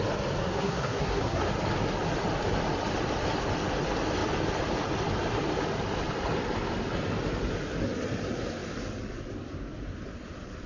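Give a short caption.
Water pouring over a low stone weir on a stream.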